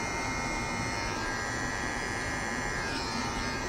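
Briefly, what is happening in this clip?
Electric hair clippers running with a steady buzz as they cut hair, with a few faint clicks.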